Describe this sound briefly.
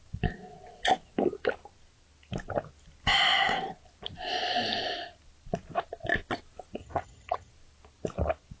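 A person eating jajangmyeon noodles: several long wet slurps, with chewing and lip-smacking clicks in between.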